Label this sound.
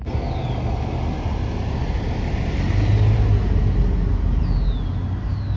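birds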